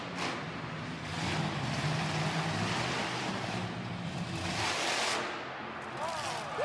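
Monster truck engines running hard under the noise of a packed arena, with their low rumble dropping away about four and a half seconds in. Near the end a high cry rises and falls.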